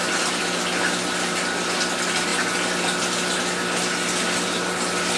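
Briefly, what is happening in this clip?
Aquarium water pump and filter running: a steady rush of moving water over a constant hum.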